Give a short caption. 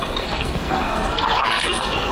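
Fountain water trickling and splashing steadily from a spout into a stone basin.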